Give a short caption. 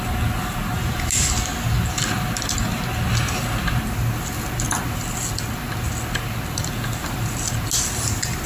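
A few separate sharp clicks and short scrapes from hands working small wires and a disposable lighter, over a low steady hum.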